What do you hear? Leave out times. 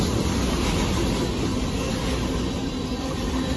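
Covered hopper cars of a Union Pacific grain train rolling past at close range: a loud, steady noise of wheels on rail.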